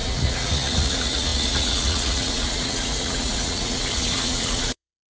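Running water rinsing shampoo-lathered hair: a steady rush with a faint hum and some low knocks, cutting off abruptly about four and a half seconds in.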